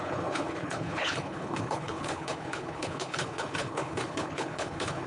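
Rapid light tapping on a motorcycle's front brake hydraulics, about four sharp taps a second starting a second or so in, to vibrate trapped air bubbles up to the master cylinder while the brakes are being bled.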